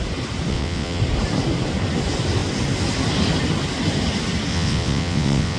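Ocean surf breaking on a sandy beach: a steady low rumble, with a brighter hiss of a wave washing in through the middle.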